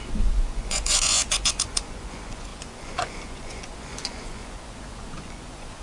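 A thump about half a second in, then a rapid run of ratcheting clicks lasting about half a second and a few scattered clicks after: a nylon cable tie being pulled tight.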